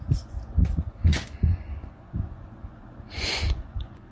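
Handling noise from a plastic two-pole voltage tester being moved and laid down on a cloth: a few dull knocks and clicks in the first two seconds. About three and a half seconds in comes a short breathy exhale.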